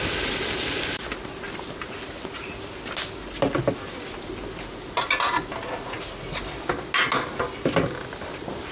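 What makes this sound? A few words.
kitchen utensils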